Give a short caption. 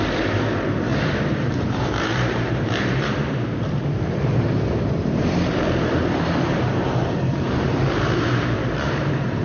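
Engines of small youth quad ATVs running on a dirt track, their pitch rising and falling as the riders accelerate and ease off, echoing in a large indoor hall.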